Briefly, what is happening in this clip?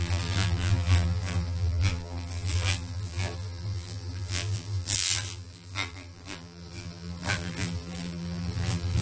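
Scattered clinks and knocks of objects being handled.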